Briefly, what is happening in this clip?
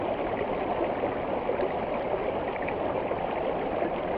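Shallow stream running over rocks: a steady, even rush of water with no change throughout.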